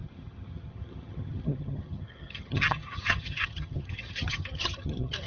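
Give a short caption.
Strong wind buffeting the microphone in loud, rough gusts, mixed with surf breaking on rocks.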